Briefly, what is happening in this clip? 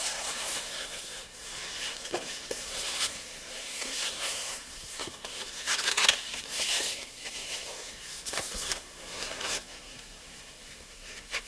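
Stiff paper sheet being handled and unfolded by hand, rustling and crinkling in irregular soft swishes.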